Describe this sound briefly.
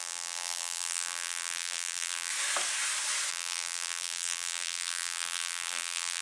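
Raw ground breakfast sausage sizzling in a hot cast-iron skillet.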